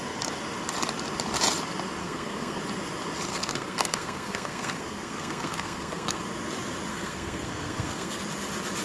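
Sahara Sailor collapsible canister gas stove burning under a pot of water being brought to the boil, a steady hiss with a couple of light clicks. Near the end, a packet rustles as dry food mix is poured into the pot.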